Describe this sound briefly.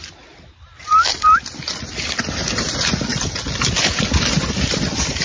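A small flock of sheep running and jostling on dry dirt, hooves scuffling and trampling, as a border collie pup drives them.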